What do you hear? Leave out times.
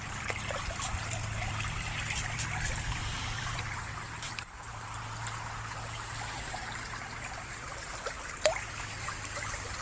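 Shallow stream water running and trickling steadily around gumboots.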